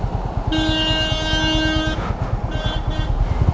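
A vehicle horn sounds one steady note for about a second and a half, then gives a shorter, fainter honk about a second later. Underneath, a motorcycle engine runs at low speed.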